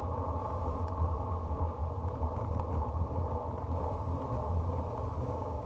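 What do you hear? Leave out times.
Wind and road rumble on a bicycle-mounted action camera while riding a road bike.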